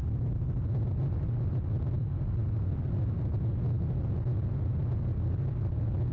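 Steady low rumble from an outdoor wildlife webcam's microphone, even throughout, with no distinct calls or knocks.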